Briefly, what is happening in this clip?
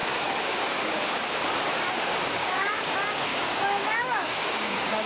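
Steady rush of fast-flowing stream water.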